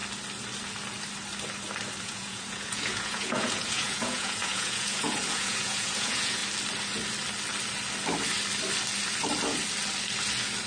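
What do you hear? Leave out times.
Lentils, chickpeas and garlic frying in oil in a nonstick pan, sizzling.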